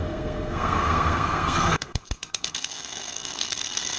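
Steady hum of a running EWM Mira transformer MIG/MAG welder. About one and a half seconds in, the arc strikes with a stuttering run of sharp cracks, then settles into the continuous crackle of short-arc MAG welding on 8 mm steel. The rough, spattery ignition is typical of a step-switched transformer machine in short-arc mode.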